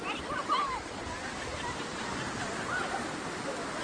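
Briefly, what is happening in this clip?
Creek water rushing steadily over a bare granite slab and down a small cascade. Faint voices call out in the distance now and then.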